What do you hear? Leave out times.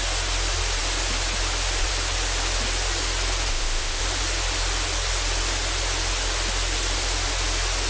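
Loud, steady static hiss with a low hum underneath, unchanging throughout.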